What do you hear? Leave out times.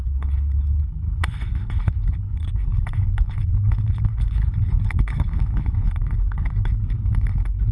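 Road and engine noise inside a moving car, a steady low rumble.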